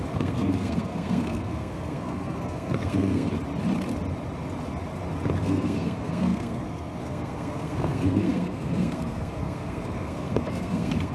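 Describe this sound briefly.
Blizzard wind rushing around a vehicle, heard from inside it along with the vehicle's running noise.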